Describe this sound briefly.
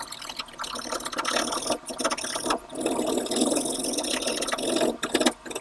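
Pencil scratching on paper in quick, repeated shading strokes.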